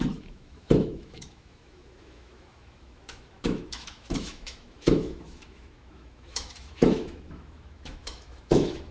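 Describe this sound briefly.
Small dog jumping again and again at a half wall on its hind legs, its paws thumping against the wall and landing on a hardwood floor: about ten irregular thumps.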